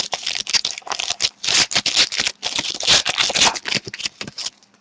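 Trading-card pack wrapper being torn open and crinkled while the cards are slid out, a dense run of crackles and rustles that stops about four and a half seconds in.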